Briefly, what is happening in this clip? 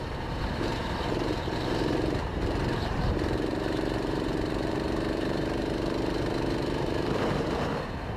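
Go-kart engine heard on board at speed.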